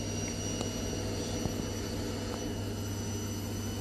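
Washing machine spinning its drum: a steady motor hum with a low drone and a constant high whine.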